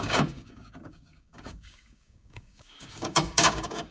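Door-handle cable and latch linkage inside a Ford Bronco door being worked and fished back into place: a scraping rustle at first, a few scattered clicks, then a quick cluster of metallic clicks and rattles near the end.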